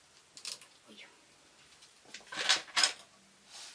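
Light metallic clicks and scraping of the needles of a double-bed knitting machine and a hand transfer tool as stitches are lifted and moved by hand. The loudest is a short clatter about two and a half to three seconds in.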